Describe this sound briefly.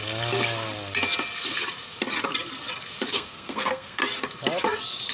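Marinade sizzling loudly in a hot aluminium rice-cooker pot, slowly dying down.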